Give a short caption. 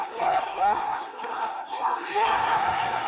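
Crowd of spectators shouting and yelling over one another around a fight.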